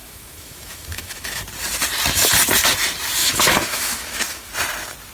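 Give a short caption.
Paper pages of a printed instruction booklet rustling as they are turned and pressed flat.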